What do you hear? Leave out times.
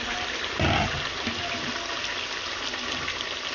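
Hot oil in a frying pan sizzling and bubbling hard as sliced raw potatoes, wet from soaking in water, are tipped in from a bowl.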